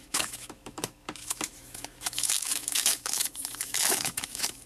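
A Goodwin Champions trading-card pack wrapper being torn and peeled open by hand: a run of sharp crinkling crackles, densest in the middle.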